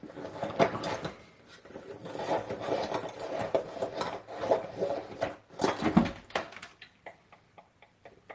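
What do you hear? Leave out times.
Scattered rustling and handling noises with a few sharp knocks.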